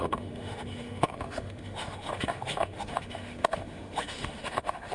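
Handling noise from a GoPro being taken down by a gloved hand: irregular knocks, clicks and rubbing on the camera housing, with a few sharp knocks. A faint steady low hum runs underneath.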